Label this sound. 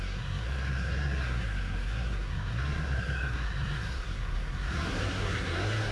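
motorcycle engine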